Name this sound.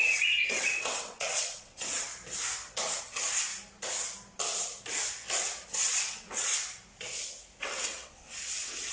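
scraping tool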